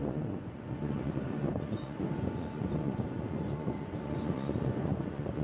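Wind buffeting the microphone on an open ship's deck, a dense low rumble that flutters without letting up, with a faint steady whine in the middle of it.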